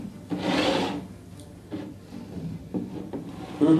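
Drinking glasses slid and shuffled across a table top: a rasping scrape about a second long soon after the start, with a knock of glass set down at the start and another near the end.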